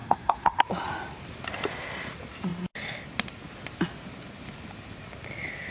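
Pestle pounding chillies in a mortar: a quick run of about four sharp knocks about half a second in, then the pounding stops, leaving only a few faint taps.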